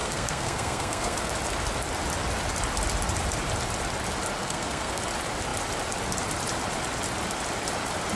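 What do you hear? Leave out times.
Steady rain falling, an even hiss of drops that holds at one level throughout.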